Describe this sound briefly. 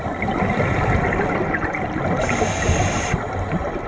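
Scuba diver's regulator breathing heard underwater.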